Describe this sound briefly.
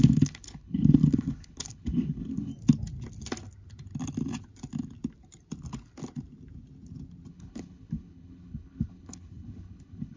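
A snap-off utility knife blade shaving curls and flakes off a bar of pink soap: crisp scraping, crackling strokes at uneven intervals.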